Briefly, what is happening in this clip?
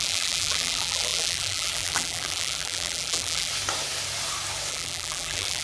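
Chopped onions, tomatoes, potatoes and green chillies sizzling in oil in a kadai while a slotted spatula stirs them.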